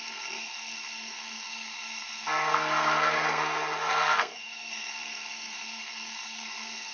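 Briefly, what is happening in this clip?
Benchtop milling machine running steadily with a whining spindle motor. A coated end mill cuts into a small part held in the vise.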